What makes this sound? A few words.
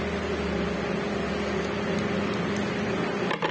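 machine hum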